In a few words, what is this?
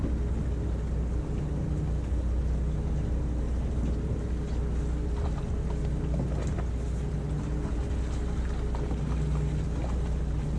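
boat engine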